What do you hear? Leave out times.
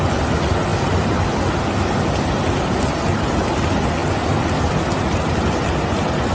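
Fast-flowing muddy floodwater rushing down a street in heavy rain: a steady, even rushing noise with no breaks.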